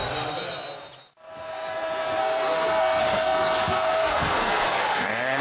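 College basketball arena crowd noise with the sound of play on the hardwood court. The sound drops out briefly at an edit about a second in, then the crowd noise builds back up, with a steady held tone for a couple of seconds.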